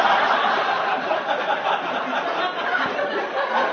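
Live audience laughing after a punchline, a loud wave of laughter that slowly tapers off.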